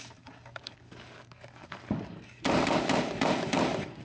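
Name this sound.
rifle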